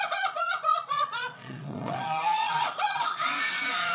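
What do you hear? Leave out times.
A woman screaming in terror on a bungee slingshot ride: long, high shrieks that slide down in pitch, in about four bouts with short breaks between.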